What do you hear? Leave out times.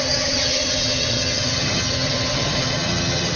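Small handheld rotary tool with an abrasive stone bit grinding a razor part.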